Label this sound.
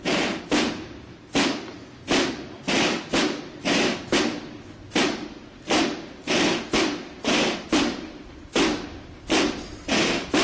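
drum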